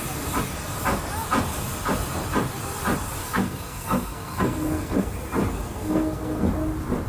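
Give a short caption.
0-4-0 saddle-tank steam locomotive working a train, its chuffing exhaust beats growing louder and more distinct as it comes close, with steam hissing strongly as it passes underneath. The coaches follow it past.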